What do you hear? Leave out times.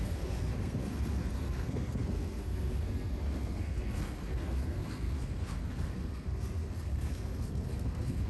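Freight train cars rolling past: a steady low rumble of wheels on rail, with a few faint clicks.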